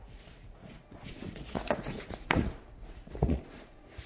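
Hands handling a Yeti Panga dry duffel bag, patting and pressing its thick waterproof shell and shifting its straps: scattered soft thuds and rustles, the loudest a few knocks in the second half.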